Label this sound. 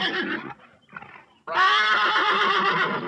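horse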